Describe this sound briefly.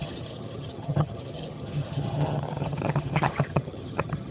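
Rainbow sprinkles rattling and pattering as they are shaken out of a plastic jar onto glazed donuts, in several short bursts with scattered small clicks between.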